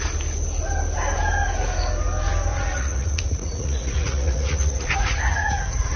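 A rooster crowing once, followed by a shorter call about five seconds in.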